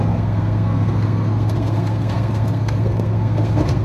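Off-road truck engine idling steadily, with a single sharp click just after the start.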